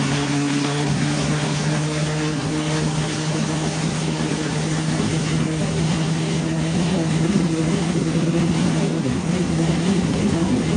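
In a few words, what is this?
motorboat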